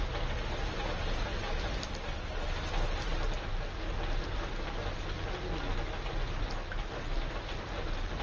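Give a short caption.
Steady rain falling on the leaves of dense bushes: an even wash of rain noise with individual drops ticking sharply through it.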